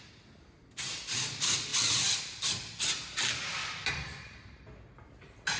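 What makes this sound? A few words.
cordless drill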